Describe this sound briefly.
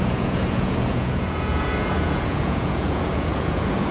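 Steady road traffic: cars, buses and shuttle vans running, a low engine rumble under a noisy wash.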